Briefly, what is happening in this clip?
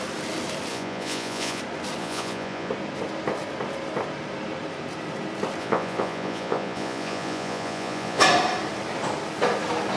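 Metal kitchen tools clanking and tapping on hard surfaces in a burger kitchen: a run of light knocks.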